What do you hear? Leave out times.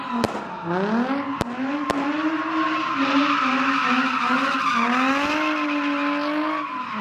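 Car drifting: the engine is held high in its revs, rising and falling over and over, while the rear tyres squeal.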